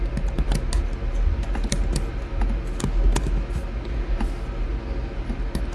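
Typing on a computer keyboard: irregular, quick key clicks over a low steady hum.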